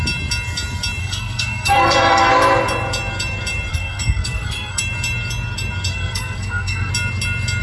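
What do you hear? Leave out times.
Approaching diesel freight locomotive's air horn sounding a series of multi-note blasts, long ones with short ones between, in a grade-crossing pattern, over the steady low rumble of the engines. The horn and rumble grow louder as the train nears.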